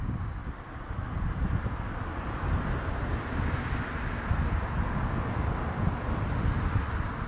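Wind buffeting the microphone of a moving bicycle's camera, with a car overtaking close by: its tyre and road noise swells a few seconds in and fades as it pulls ahead.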